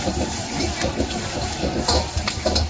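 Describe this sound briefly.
Steam hissing and food sizzling in a hot wok of noodles and greens as liquid is added and stirred, over a steady low rumble from the gas wok burner.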